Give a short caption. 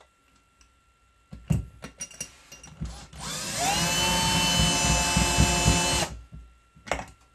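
Cordless drill-driver driving a screw through a metal roller-blind bracket into the wall. Scattered handling knocks and clicks come first.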